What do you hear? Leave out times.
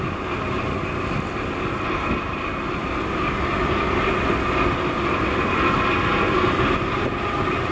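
Steady engine drone of a boat under way, with wind and water wash mixed in.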